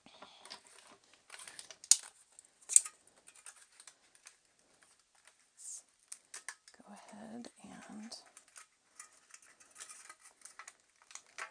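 Thin aluminum sheet cut from a drink can, with its paper backing, crinkling and crackling as it is handled and flexed after die cutting. Scattered small clicks run through it, with two sharper ones between one and a half and three seconds in.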